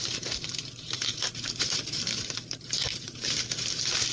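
Plastic bubble wrap and tape crinkling and crackling in the hands as a scalpel cuts through the wrapping, in faint, irregular snaps.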